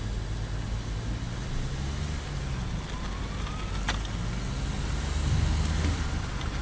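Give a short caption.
Heavy trucks and coaches driving on a road.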